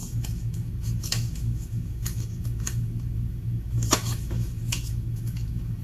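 Washi tape peeled and handled with tweezers on a scrapbook page: a few scattered short crackles and taps, the loudest about four seconds in, over a steady low hum.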